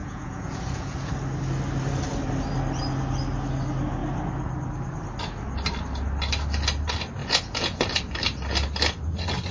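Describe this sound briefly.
Scattered light metallic clicks and knocks from a trolley jack being worked under a car's rear lower suspension arm to compress a new coil spring.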